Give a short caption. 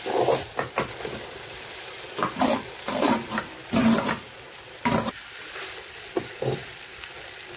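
Chopped onions dropped into hot oil in a metal kadhai, sizzling at once, with a metal ladle scraping and clicking against the pan as they are stirred.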